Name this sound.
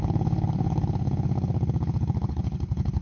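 ATV engine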